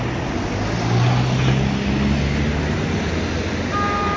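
Street traffic: vans and cars driving past close by, with one vehicle's engine hum swelling and loudest in the middle. A short, steady high-pitched tone sounds near the end.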